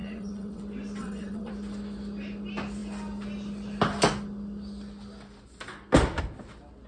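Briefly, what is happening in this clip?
Small fluted metal pie pans clicking and knocking on a wooden table as the dough is pressed and trimmed off their rims.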